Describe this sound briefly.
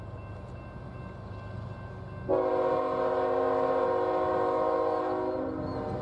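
Approaching GE diesel freight locomotives with a low engine rumble.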